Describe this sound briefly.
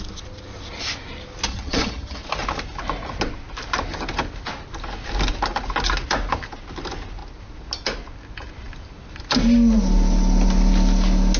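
Keys and wires handled with small clicks and rattles.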